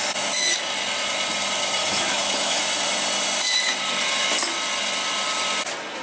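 Electric meat band saw running, its blade cutting through a piece of lamb; a steady high whirring hiss that drops in level about five and a half seconds in.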